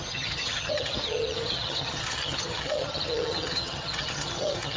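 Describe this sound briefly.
Outdoor birdsong: many small birds chirping and twittering.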